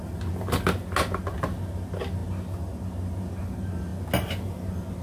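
Hard plastic clicks and knocks from a Mueller vegetable chopper's lid and pusher grid being handled: a short cluster of clicks about half a second in, the sharpest among them, then a single click and another knock near the end.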